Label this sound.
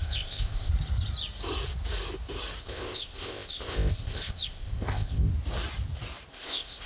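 spray gun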